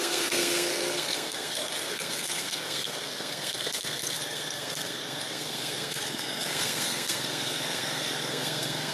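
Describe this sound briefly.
Outdoor ambience.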